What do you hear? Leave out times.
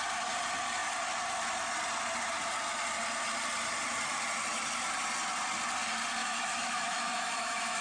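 Standing LNER A4 steam locomotive 60007 Sir Nigel Gresley hissing steam loudly and steadily.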